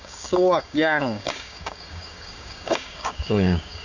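Two sharp chopping strikes about a second and a half apart, over a steady high-pitched chirr of insects.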